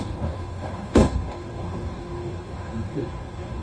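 Sharp smacks of gloved strikes landing during a kickboxing combination drill: one just after the start and a louder one about a second in.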